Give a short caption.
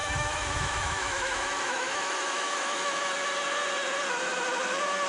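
Oregon CS300 battery-powered chainsaw cutting a log on a nearly flat battery.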